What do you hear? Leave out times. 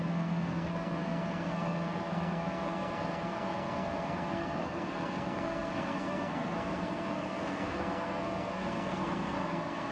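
Heavy diesel excavator engines running steadily.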